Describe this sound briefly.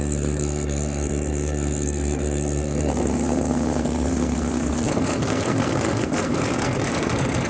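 Drag-racing motorcycle engines running at a steady idle.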